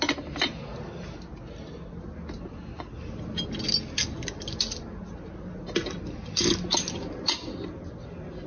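Scattered sharp metallic clicks and clinks, one standing out about three and a half seconds in and the loudest near the end: the two steel shell halves of a Valiant brake booster being twisted and nudged into alignment while held in a bar clamp.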